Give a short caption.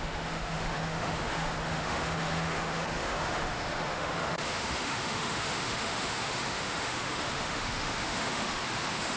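Many jets of a two-tiered fountain splashing into its basin: a steady, loud rush of falling water.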